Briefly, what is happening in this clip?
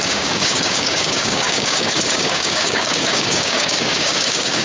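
Bicycle rattling and jolting down rough stone steps and paths, with wind rushing over the microphone: a dense, steady noise full of small clattering clicks.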